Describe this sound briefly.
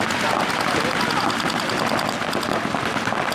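Paintball markers firing rapid, continuous strings of shots, with voices shouting over them.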